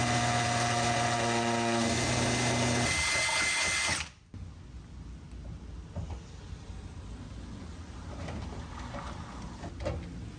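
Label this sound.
drill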